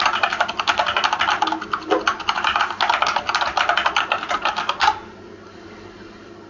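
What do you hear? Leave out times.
Fast touch-typing on a hand-wired Dactyl Manuform split keyboard with silicone-lubed Gateron Brown tactile switches in a wood-filament 3D-printed case.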